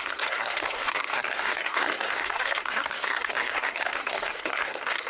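Large crowd applauding steadily: many hands clapping at once in a dense patter.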